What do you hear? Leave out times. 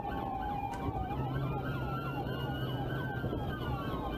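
Two police car sirens sounding at once during a highway pursuit.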